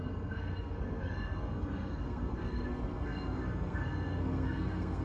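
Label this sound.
diesel locomotive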